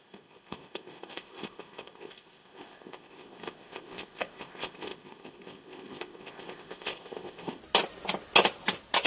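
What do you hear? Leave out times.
Irregular clicks, taps and rustles of hands working wires and a hand tool inside a metal electrical cabinet while the ground wire is connected.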